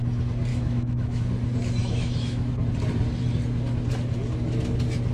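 A steady low hum over background noise, even throughout, with faint scattered light clicks.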